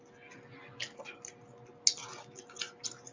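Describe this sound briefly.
A person chewing a mouthful of steak and rice close to the microphone, with scattered small wet mouth clicks and smacks.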